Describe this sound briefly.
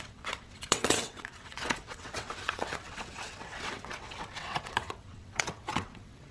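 A padded paper mailer being cut open with a utility knife and unpacked: crinkling and rustling of the envelope, bubble wrap and a plastic parts bag.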